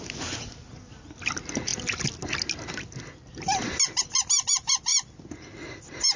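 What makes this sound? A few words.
squeaky toy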